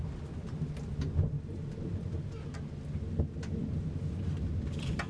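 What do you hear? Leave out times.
Thunder rumbling over steady rain.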